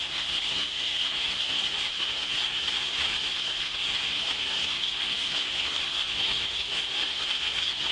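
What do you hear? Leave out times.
Rain-swollen wet-weather waterfall: water pouring over a rock ledge onto stone, a loud, steady rush.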